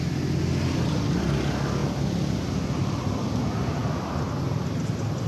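A motor vehicle's engine running with a low, steady hum that swells about half a second in and holds.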